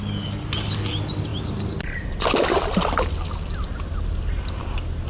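A single splash in shallow pond water about two and a half seconds in, from a bluegill dropped back into the pond. Birds chirp faintly in the background.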